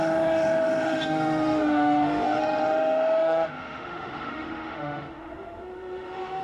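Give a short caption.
Race cars at full throttle on a hillclimb, engines revving hard and shifting up and down through the gears. There are three passes.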